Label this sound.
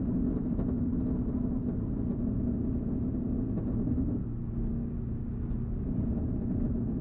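car engine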